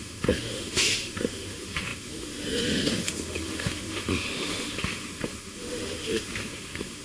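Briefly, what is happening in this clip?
A man drinking water from a glass close to the microphone: swallows, lip smacks and breaths.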